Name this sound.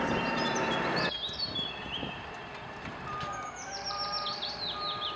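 truck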